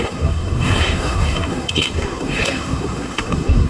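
Cylinder of a homemade .410 shotgun revolver being turned and loaded by hand: several sharp metallic clicks at irregular intervals, with handling rustle between them.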